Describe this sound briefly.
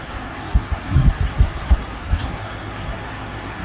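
Hands working a small plastic model kit at a desk: scattered soft knocks and a few faint clicks of plastic parts and tools being handled.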